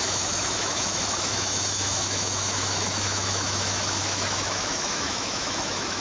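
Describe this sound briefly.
Shallow river riffle.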